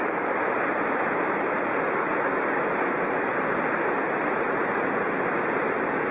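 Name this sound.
freight train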